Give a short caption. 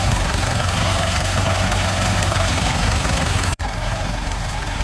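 Rebuilt Ford Model T side-valve four-cylinder engine running at a steady idle on a test stand.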